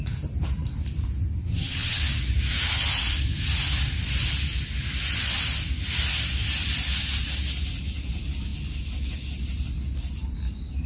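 Rustling, sliding hiss of seeds and a blue plastic seeding plate being shaken and tilted over a plug seedling tray. It comes as a run of several swishes from a couple of seconds in to about eight seconds.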